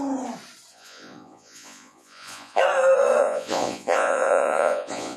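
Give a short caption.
Beagle barking.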